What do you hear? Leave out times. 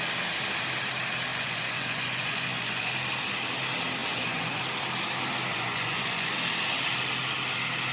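Twin-turboprop airliner's engines and propellers running steadily as the plane taxis: a loud, even drone with a low hum and a hissing whine above it.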